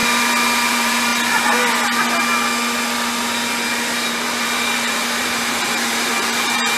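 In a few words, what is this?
electric motor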